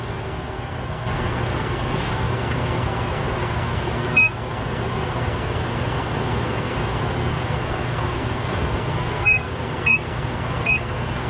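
SnoMaster EX85D 12 V fridge/freezer running with a steady hum that gets a little louder about half a second in. The control panel gives short high beeps as buttons are pressed: once about four seconds in, then three times near the end.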